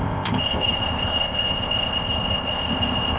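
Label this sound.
buzzer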